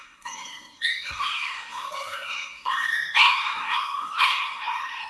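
A puppy yelping and crying in a rapid run of about a dozen short, high-pitched cries, several falling in pitch, as it is held for an injection at the neck.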